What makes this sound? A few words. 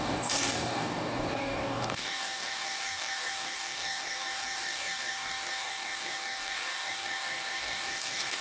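TIG welder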